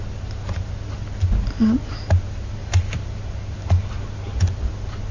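Computer mouse clicking, a handful of sharp, unevenly spaced clicks over a steady low electrical hum.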